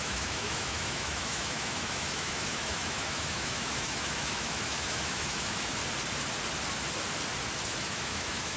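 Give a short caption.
Heavy tropical rain pouring steadily onto garden foliage and a wet tiled patio, a dense, even hiss of falling water.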